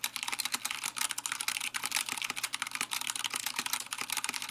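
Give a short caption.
Continuous two-handed typing on a Drop ALT mechanical keyboard with Gateron Brown tactile switches, dense fast keystrokes.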